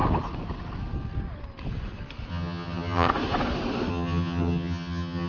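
Mountain bike rolling fast down a rough, dusty dirt trail: tyres on loose dirt and the bike rattling over bumps, with heavy wind on the helmet-camera microphone. Sharp clattering hits just after the start and again about three seconds in.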